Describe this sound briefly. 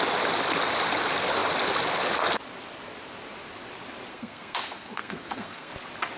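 Shallow rocky stream rushing steadily, with a handful of sharp splashes from hands slapping and throwing water.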